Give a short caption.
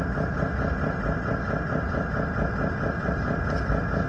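DXR2 RC bulldozer with its engine sound running steadily at idle.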